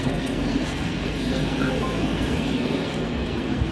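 A steady low mechanical rumble, with faint voices behind it.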